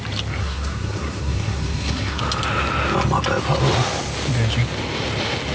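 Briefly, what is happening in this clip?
Indistinct low talk from people in a car, over a steady low hum.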